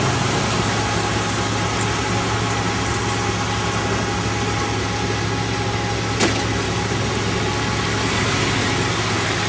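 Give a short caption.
Off-road 4x4 engines running low and steady as they crawl through a muddy creek.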